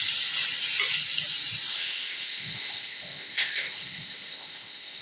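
Sliced spiny gourd sizzling in a non-stick kadhai with a little water just added, a steady hiss that slowly fades. A few light spatula clicks against the pan: one at the start, one about a second in, and two close together past the middle.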